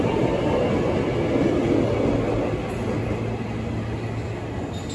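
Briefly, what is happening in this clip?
Electric commuter train pulling out of the station.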